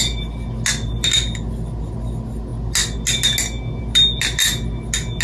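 ZZYZX Incept balisong (butterfly knife) being handled and flipped: sharp metal clacks of the handles and blade meeting, each leaving a short bell-like ring. A few single clacks come first, then quicker runs of clacks from about three seconds in.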